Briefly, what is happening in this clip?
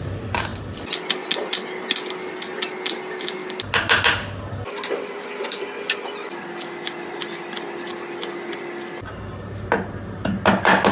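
Kitchen prep: a knife tapping on a chopping board in quick runs, among scattered clinks and knocks of utensils and pots.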